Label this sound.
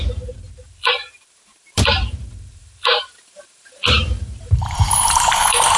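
clock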